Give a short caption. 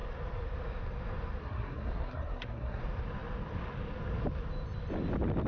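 Steady low rumble of wind on the microphone and bicycle tyres rolling on asphalt, swelling a few times as motor vehicles pass on the road alongside.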